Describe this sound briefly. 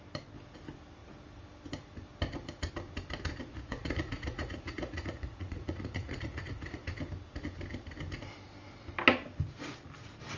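Steel wool scourer scrubbing melted plastic on a glass-ceramic hob, a dense rasping scrub.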